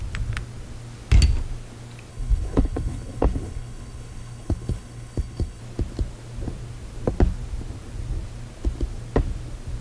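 Computer keyboard keys and mouse buttons clicking irregularly as a text label is typed. A louder knock comes about one and a half seconds in. A steady low hum runs underneath.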